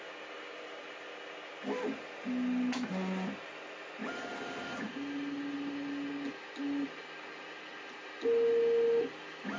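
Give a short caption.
Stepper motors of a CoreXY 3D printer whining in short steady tones at several different pitches, each move ending in a pause, as the toolhead travels between points during an automatic 3-point bed level with a Klicky probe.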